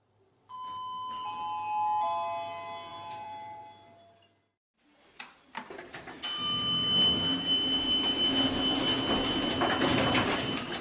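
A three-note descending chime rings and fades. After a short break come a couple of sharp clicks, then an elevator's doors sliding open, with a steady high whine over the running noise.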